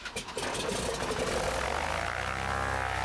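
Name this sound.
aircraft engine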